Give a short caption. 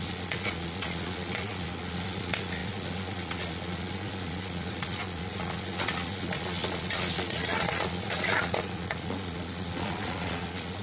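Curry sauce sizzling in a metal frying pan on a gas hob while a metal spoon stirs it, scraping and clicking against the pan, over a steady low hum.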